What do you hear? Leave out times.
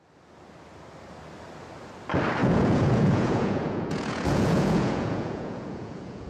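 Explosive charges bringing down reinforced-concrete bridge arches.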